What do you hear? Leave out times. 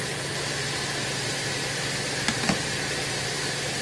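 Chicken gizzards deep-frying in a pot of hot oil: a steady sizzling hiss over a constant low hum.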